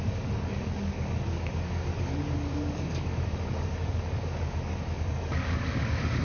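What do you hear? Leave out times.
Steady low engine drone, with a rushing hiss over it that shifts abruptly several times.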